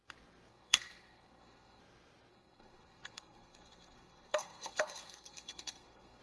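Small clicks and knocks of a candle lighter being handled at an Advent wreath: one sharp click about half a second in, a couple of faint ticks, then a quick run of clicks and knocks near the end.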